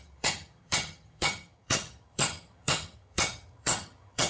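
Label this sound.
hammer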